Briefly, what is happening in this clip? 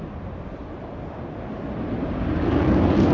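Jet noise from U.S. Air Force Thunderbirds F-16 fighters flying the show, with at least one jet in afterburner; a continuous rumbling roar.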